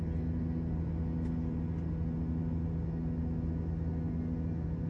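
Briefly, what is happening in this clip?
Jet airliner engines heard from inside the cabin near the wing.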